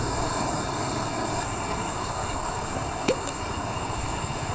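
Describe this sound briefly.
Steady high chirring of insects over a low rumble.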